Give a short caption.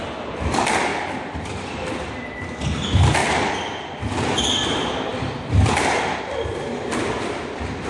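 A squash rally.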